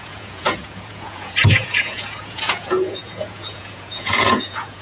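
Mostly quiet, with a few faint knocks and rustles as a wooden plank is handled, one a soft low thump a little under two seconds in, and a brief soft rush of noise about four seconds in.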